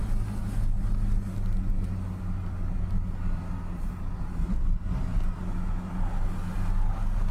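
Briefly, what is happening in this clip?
Renault Megane Coupe descending a steep hill at steady speed: a steady low engine and road drone with wind noise rushing over the car's roof.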